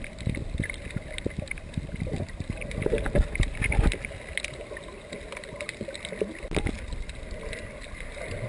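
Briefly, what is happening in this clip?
Muffled underwater sound from a submerged GoPro in its waterproof housing: steady water swishing and gurgling, broken by a few sharp knocks and thumps.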